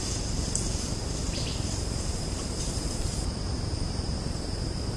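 Insects chirring steadily at one high pitch over a constant low background rumble, with a couple of faint brief high rustles in the first two seconds.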